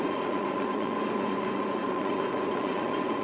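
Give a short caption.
Hydraulic power unit running: an electric motor driving a hydraulic pump, a steady hum with a constant high whine.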